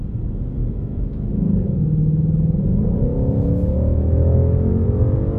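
Ford Mustang GT's V8 engine accelerating. It grows louder about one and a half seconds in, and its pitch then climbs steadily as the revs rise.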